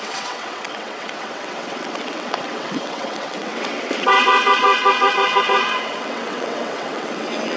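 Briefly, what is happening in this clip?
Cars passing on the road, with car horns tooting.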